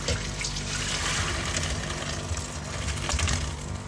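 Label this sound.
pouring water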